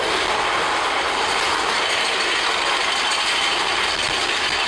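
Mine-train roller coaster rattling along its track, with a steady, loud mechanical ratcheting clatter.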